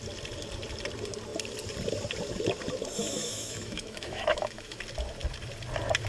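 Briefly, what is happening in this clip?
Underwater ambience picked up by a diver's camera.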